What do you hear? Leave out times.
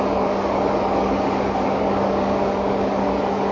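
Steady hum of a large ship's machinery, one constant low tone with fainter tones above it, under a loud, even rushing of wind and sea along the hull.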